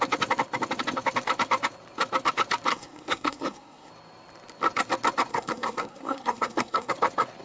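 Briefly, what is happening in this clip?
Oil filter can cutter scoring through a Fram oil filter's steel can as the filter is turned by hand.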